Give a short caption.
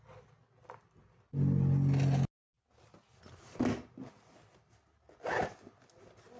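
Small objects handled close to the microphone: rustling and clicking of a zippered fabric pouch and metal binder rings.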